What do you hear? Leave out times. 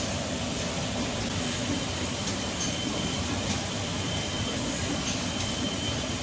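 An automatic saw-blade grinder's abrasive wheel is grinding the teeth of a circular saw blade: a steady grinding hiss with a thin, high whine over it and faint ticks now and then.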